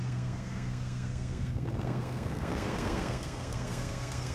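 Small single-engine jump plane's propeller engine droning steadily inside the cabin, with a rush of wind noise that swells about one and a half seconds in as the door is opened in flight.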